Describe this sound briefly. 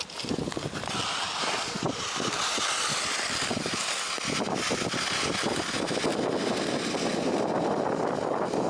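Ice-skate blades scraping and gliding over natural lake ice, with wind rushing over the microphone.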